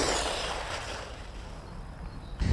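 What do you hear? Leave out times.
Brushless electric motor of a Traxxas 1/16 E-Revo RC truck whining, rising and falling in pitch several times as the truck speeds up and slows down.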